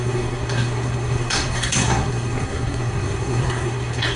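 Steady hum of the shop heater, with a handful of sharp metal clinks as the bolt of a Farmall 504's swinging drawbar is worked loose by hand.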